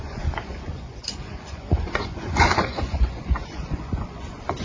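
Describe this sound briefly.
Fingers scraping and picking up chopped onion from a metal tray, with scattered light taps and clicks on the metal.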